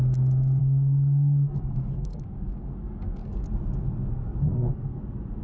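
BMW M4's twin-turbo inline-six and road noise heard from inside the cabin while driving. A steady engine drone holds for about two seconds, then drops off as the note eases.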